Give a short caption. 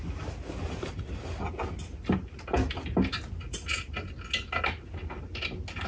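Scattered knocks and clunks of a heavy electric winch being handled and set onto its steel mounting plate.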